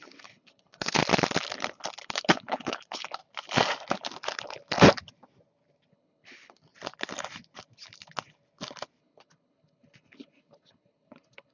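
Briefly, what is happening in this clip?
Foil trading-card packs being torn open and crinkled by gloved hands.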